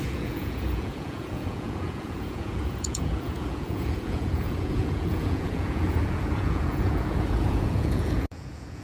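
Street traffic with a tram pulling away from its stop: a steady low rumble of the tram and passing cars. The sound drops suddenly to a quieter street background near the end.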